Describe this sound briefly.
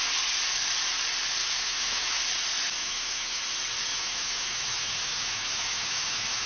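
Carrots and onions sizzling steadily in oil in a Parini 304 stainless steel sauté pan while being stirred with a wooden spatula.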